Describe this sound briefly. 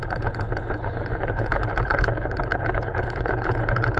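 Motorcycle running at road speed with wind noise, heard from a camera mounted on its rear bag. Frequent short knocks and rattles come from the camera shaking on its mount.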